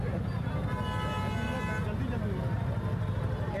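A vehicle horn sounds for about a second, a steady multi-note blare, over a continuous low rumble from the moving vehicle.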